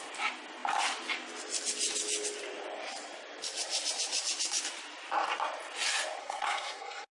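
Hands sprinkling and rubbing salt onto raw sea bass fillets on a cutting board, with soft slaps as a fillet is turned over. Faint, with two runs of quick scratchy pulses and a sharper slap near the end; the sound cuts off suddenly just before the end.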